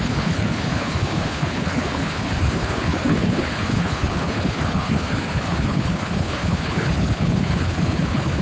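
Wind buffeting the microphone in a steady, gusty rumble, with the wash of water underneath.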